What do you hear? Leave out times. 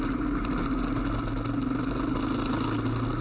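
Kart engine running on track, heard from on board the kart, its pitch rising and falling with the throttle through the corners.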